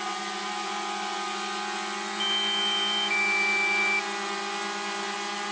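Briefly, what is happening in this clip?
DJI Mavic Mini's propellers buzzing steadily as it hovers and moves.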